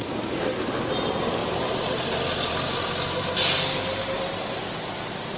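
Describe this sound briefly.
Steady low engine rumble of a motor vehicle, its pitch slowly rising.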